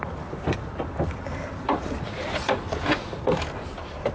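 Footsteps and knocks of someone climbing up the steps into a truck cab: a string of irregular knocks and thuds, the loudest a little under two seconds, about two and a half seconds and about three and a half seconds in.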